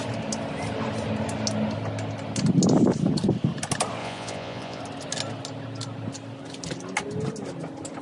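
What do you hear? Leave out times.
Small metal clicks and clinks of a hex key and cantilever brake hardware being handled as the brake cable is clamped and tightened, scattered and irregular.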